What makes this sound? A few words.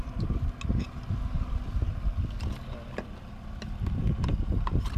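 handling noise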